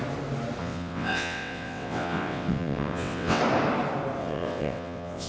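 A pitched softball landing with a single thud about three seconds in, with faint voices echoing in a large hall.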